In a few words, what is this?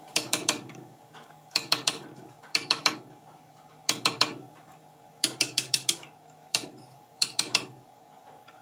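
ratchet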